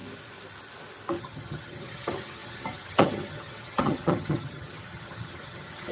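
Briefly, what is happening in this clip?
Ground garlic and green chillies frying in desi ghee with a light sizzle, stirred with a wooden spoon in a nonstick frying pan; the spoon knocks against the pan a dozen or so times at uneven intervals.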